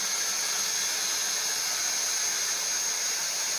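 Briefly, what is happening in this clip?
Handheld electric power tool run continuously as it is pushed along a wooden board: a steady high whine over a rushing cutting noise.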